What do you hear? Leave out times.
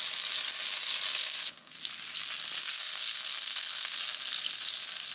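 Hot oil sizzling steadily in a skillet as folded bean-and-cheese tortillas shallow-fry.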